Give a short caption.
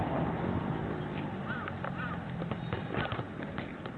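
Riding noise from a bicycle on a street.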